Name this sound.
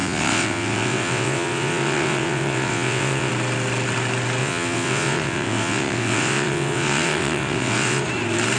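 truck engine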